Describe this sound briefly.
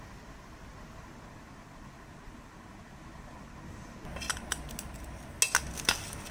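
Curry bubbling in a metal pot, with a steel ladle clinking and scraping against the pot's side.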